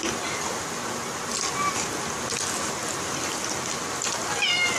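Soft clicks and smacks of fingers pulling apart grilled chicken, then, near the end, a cat meows once, briefly and falling in pitch.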